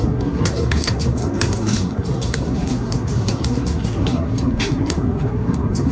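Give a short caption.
Metal fork and spoon clicking and scraping against each other and a ceramic pasta bowl while twirling spaghetti: light, irregular clinks over a low steady hum.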